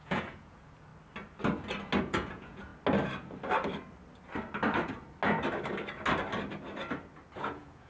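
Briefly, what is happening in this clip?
Thin sheet-metal body panel being carried and set into a car's trunk floor by hand.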